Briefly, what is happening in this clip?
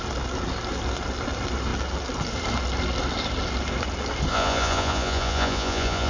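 Hot oil sizzling steadily in a frying pan, with scattered small pops.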